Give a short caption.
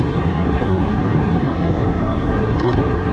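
Iveco Tector 6 six-cylinder diesel of an Iveco Midirider bus with a ZF Ecomat automatic gearbox, running steadily. The uploader says this bus did not sound healthy, with a metal rattle.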